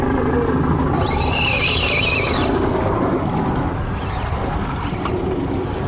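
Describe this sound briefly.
Wind and sea noise around a small open boat.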